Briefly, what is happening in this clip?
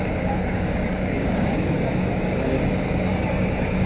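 Steady outdoor background noise with a low, even hum running under it.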